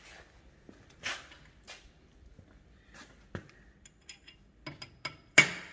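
A hammer tapping a centre punch against a threaded part inside a Ford F350 differential housing to knock it round and unscrew it: a series of irregular sharp metal clinks, some ringing briefly, with the hardest blow near the end.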